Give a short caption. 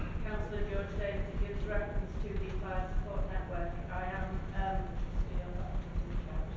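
A person speaking in a meeting, the words unclear, over a steady low crackling rumble in the recording.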